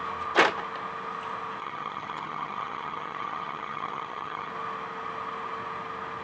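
Steady room hum with a constant mid-pitched tone, and one short knock about half a second in as the motherboard is handled.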